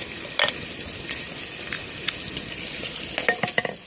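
A wooden ladle knocking and scraping against an earthenware pot as mutton is served: two sharp clicks within the first second, then a quick cluster of clinks a little past three seconds in, over a steady hiss.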